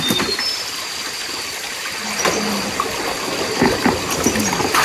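Near-quiet background hiss with a few scattered light clicks and soft knocks, and some brief faint high-pitched tones.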